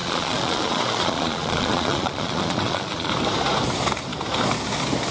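Water rushing and splashing at the bow of a dive boat under way, with the boat's engine running steadily underneath.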